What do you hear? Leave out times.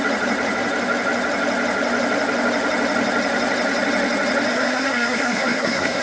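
Drill press running a wing cutter at slow speed, its single blade cutting a circle into a clamped board.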